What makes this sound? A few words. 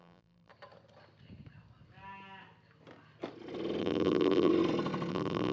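motorcycle engine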